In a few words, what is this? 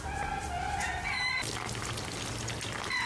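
rooster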